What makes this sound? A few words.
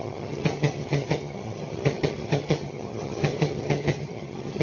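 passenger train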